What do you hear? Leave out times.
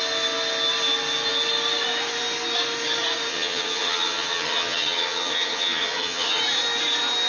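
Small handheld rotary drill running at a steady speed, its diamond bit grinding a hole through a piece of sea glass: a steady motor whine over a hiss.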